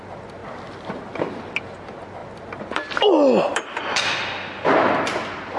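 A man straining with effort: a loud groan falling in pitch about three seconds in, followed by hard, breathy exhalations. Small clicks and knocks of hand tools against engine parts run underneath.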